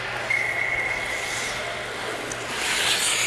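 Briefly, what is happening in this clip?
Hockey skate blades scraping and carving on ice during play.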